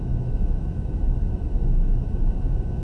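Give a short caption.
Graphite pencil shading back and forth on paper on a desk: a continuous rough rubbing that flutters with each quick stroke.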